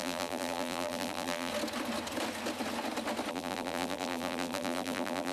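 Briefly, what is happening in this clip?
A small engine or motor running steadily.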